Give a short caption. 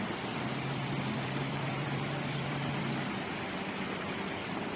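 A car wading slowly through floodwater, water sloshing around its wheels.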